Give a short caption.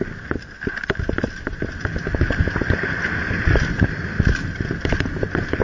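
Mountain bike riding fast down a dirt forest trail, heard from a helmet camera: wind rushing over the microphone, tyres rumbling on the dirt, and frequent sharp knocks and rattles as the bike hits roots and bumps, over a steady high buzz.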